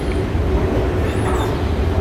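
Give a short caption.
Escalator running: a steady low rumble with an even mechanical hum, mixed with the general hum of the indoor shopping area.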